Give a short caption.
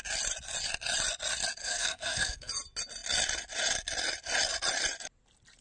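Cleaver blade being sharpened on a wet stone.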